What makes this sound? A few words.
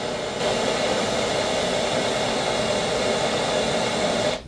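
gas torch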